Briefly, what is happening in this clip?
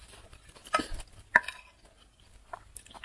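Close-miked eating of spicy instant-noodle soup.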